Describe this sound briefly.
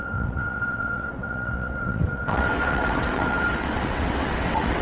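Idling Metrolink diesel locomotives with a steady high-pitched whine over a low engine rumble.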